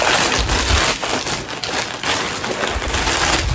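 Plastic packaging crinkling and rustling as it is handled and opened, with a sharp crackle about a second in and a longer rustle near the end.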